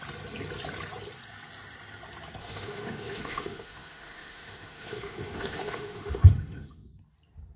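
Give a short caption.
Water running from a bathroom tap into a sink while hands splash it onto a face, with repeated louder splashes.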